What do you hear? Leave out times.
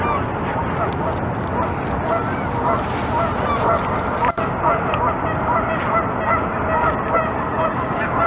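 A dense chorus of many birds calling over one another, with scattered sharp clicks of a beaver gnawing a branch with its teeth.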